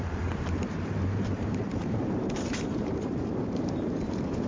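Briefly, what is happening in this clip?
Wind and road noise picked up by an action camera mounted on a moving bicycle.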